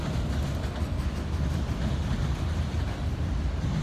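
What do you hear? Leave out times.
A freight train's cars rolling past, with a steady low rumble of steel wheels on the rails that goes on without letup.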